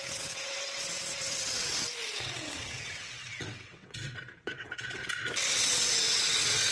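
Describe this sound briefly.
Angle grinder cutting a steel bolt clamped in a vise, in two runs.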